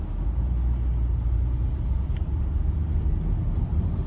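Steady low rumble of a car's engine and tyres heard from inside the cabin of the moving car, with one faint click about halfway through.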